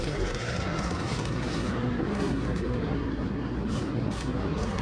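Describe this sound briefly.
Farm tractor's diesel engine running steadily, heard from the operator's seat, with a steady hum.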